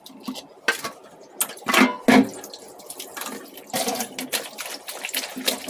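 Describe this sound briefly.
Water splashing and dripping in a stainless-steel sink as things are rinsed, with scattered knocks and clatter of bowls and a metal tray.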